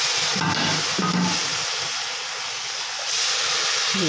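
Water poured from a mug into an empty stainless steel pot, splashing and hissing on the pot's bottom; the pour grows louder about three seconds in.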